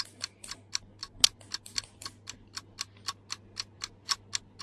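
A clock ticking steadily, about four ticks a second, over a faint low hum.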